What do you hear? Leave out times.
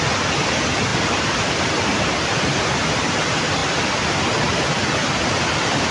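Steady rushing noise of a muddy river in full flood after heavy rain, the torrent's sound unbroken and even.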